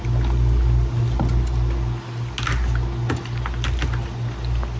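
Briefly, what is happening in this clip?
Metal spoon stirring elbow pasta through thick cream sauce in a skillet: scattered wet squelches and light clicks of the spoon against the pan.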